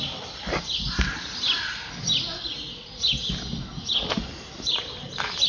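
A small bird chirping over and over, a short falling chirp every half second or so, over soft crunching and rustling as capybaras and maras feed on cut grass.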